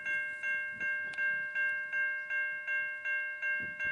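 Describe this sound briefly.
Level crossing warning bell ringing in steady, evenly repeated strikes while the crossing is active.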